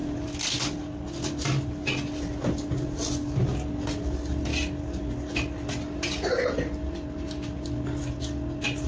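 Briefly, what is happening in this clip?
Eating sounds: a metal spoon clinking and scraping on a steel plate, mixed with crunchy chewing, in scattered sharp clicks.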